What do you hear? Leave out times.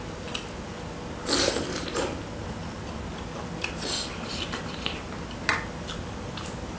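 A man eating rice by hand from a plastic plate.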